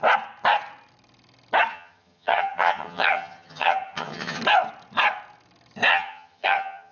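Sheepadoodle puppy barking at a spring doorstop: about a dozen short, sharp barks in quick runs, with a gap of about a second after the first three.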